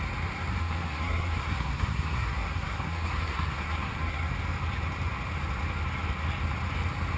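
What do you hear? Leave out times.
Can-Am Maverick side-by-side's V-twin engine idling steadily, with a low, even tone.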